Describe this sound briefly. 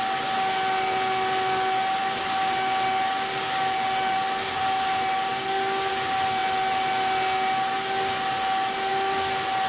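HVLP turbine sprayer (Titan CAPSpray) running steadily: a constant whine over rushing air as shellac-based primer is sprayed through the gun. A lower hum within it wavers on and off.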